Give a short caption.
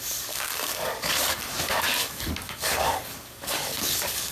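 Two pit bulls playfighting, panting and huffing in irregular bursts, with scuffling.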